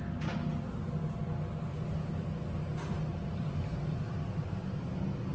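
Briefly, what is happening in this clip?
Otis elevator ride heard from inside the car: a steady low hum as it travels.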